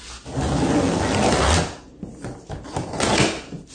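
Cardboard of a large TV box rubbing and scraping as it is handled and its top flaps are pulled open, then a single sharp snap a little over three seconds in.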